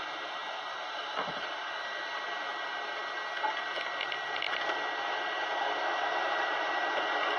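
Hot-air rework station blowing a steady hiss of hot air. A sharp click comes about a second in, and a few small clicks come around the middle.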